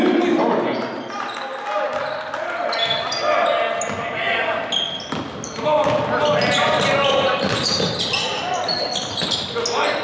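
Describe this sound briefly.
Basketball game sounds in a gym: a basketball bouncing on the hardwood floor and sneakers squeaking as players run and cut, with shouting voices echoing in the hall.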